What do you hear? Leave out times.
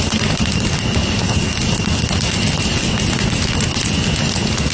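Wood campfire burning, with irregular sharp crackles and pops over a low steady rustle of flames.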